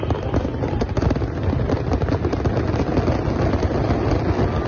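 Fireworks display: a dense, rapid barrage of overlapping bangs from many shells bursting at once, with no let-up.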